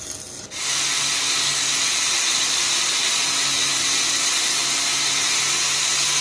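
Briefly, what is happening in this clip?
Stick (arc) welding on steel grill bars, crackling and sizzling steadily for about the first two-thirds.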